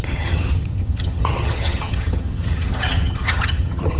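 Wooden chopsticks stirring and lifting ramen noodles and beef in a glass bowl of birria broth, with irregular clicks and wet handling noises and a busier cluster about three seconds in.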